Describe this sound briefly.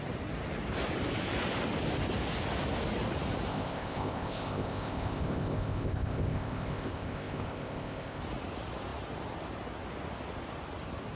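Pacific surf breaking and washing up a sandy beach in a steady, swelling and ebbing rush, with wind on the microphone.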